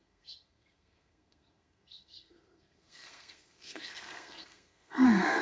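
Small birds chirping faintly a few times, then rustling of movement, and near the end a short, loud human vocal sound with a falling pitch.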